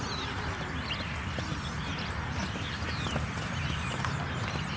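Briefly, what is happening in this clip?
Birds chirping and calling, many at once, with a few scattered sharp knocks.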